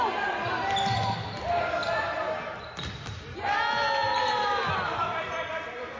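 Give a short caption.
A handball bouncing and knocking on a hardwood gym floor, with shoes squeaking and players shouting, all echoing in the hall.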